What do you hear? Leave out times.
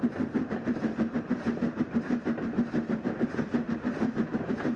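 Steam locomotive running with a rapid, even beat.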